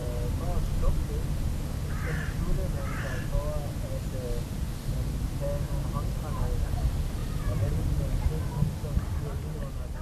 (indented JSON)
{
  "title": "kramnitse, western camp",
  "date": "2010-09-10 11:33:00",
  "description": "at the western camp - silent out of season ambience - some distant crows, some sounds of kids jumping on the nearby trampolin, a group of newcomers joining on the meadow - some wind moves\ninternational sound scapes - social ambiences and topographic field recordings",
  "latitude": "54.71",
  "longitude": "11.26",
  "altitude": "1",
  "timezone": "Europe/Copenhagen"
}